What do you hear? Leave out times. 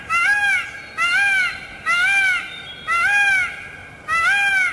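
Peafowl calling.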